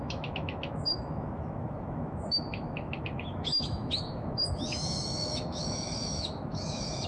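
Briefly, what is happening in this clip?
Daurian redstart calling: short, thin high whistles and sharp, dry tack clicks, repeated irregularly. Another bird gives harsh rasping calls early on and short series of two or three lower, arched notes.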